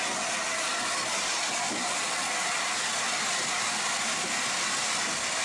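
A train making a steady hiss with faint steady tones, even throughout with no distinct beats or knocks.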